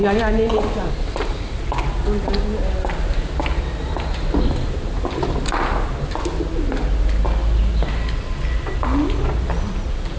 soundmap: cologne/ nrw
atmo in kleiner kopfsteinbedeckter strasse, morgens - tauben, fahrradfahrer, fahrzeuge, stimmen
project: social ambiences/ listen to the people - in & outdoor nearfield recordings